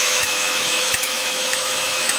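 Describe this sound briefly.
Sheep-shearing machine handpieces running with a steady buzz as their cutters clip through the fleece of sheep.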